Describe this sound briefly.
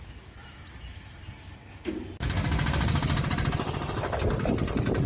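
Diesel engine of heavy construction machinery idling with a steady low rumble.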